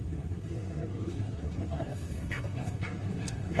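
Steady low rumble of traffic on a busy city street, with faint voices of passers-by.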